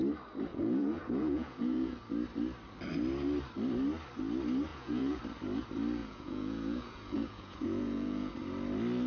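Dirt bike engine revving up and down in quick throttle bursts, two or three a second, as the rider picks a way up a rocky trail. Near the end it holds a steadier pull for about a second.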